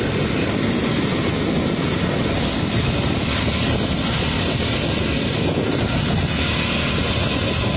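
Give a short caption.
Rushing wind buffeting the microphone of a phone held out on a selfie stick from a moving motor scooter, with the scooter's engine and road noise underneath. Steady and loud, swelling with a few stronger gusts.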